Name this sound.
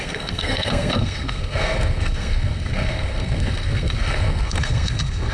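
bicycle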